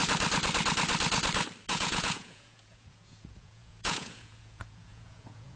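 MP40 submachine gun firing full-auto: a long, rapid burst of about a second and a half, then a short burst just after. A single shot follows about four seconds in.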